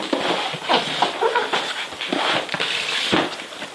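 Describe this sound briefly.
Hands handling a cardboard parcel wrapped in clear plastic.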